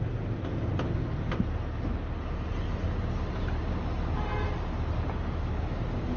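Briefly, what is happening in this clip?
Fire ladder truck's diesel engine idling with a steady low rumble.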